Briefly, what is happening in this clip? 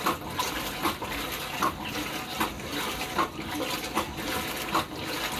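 Top-loading washing machine in its wash cycle: water sloshing steadily through the load.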